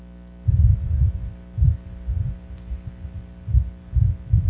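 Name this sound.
electrical hum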